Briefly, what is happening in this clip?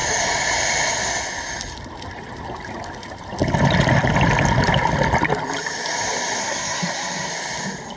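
Scuba diver breathing through a regulator underwater.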